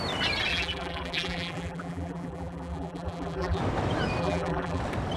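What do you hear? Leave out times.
Sea waves washing in, swelling and falling.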